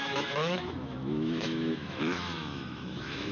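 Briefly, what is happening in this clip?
Husqvarna TC 250 two-stroke dirt bike engine revving up and down, its pitch climbing and dropping again and again as the rider works the throttle and gears.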